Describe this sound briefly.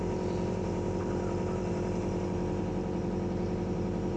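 A steady, even mechanical hum.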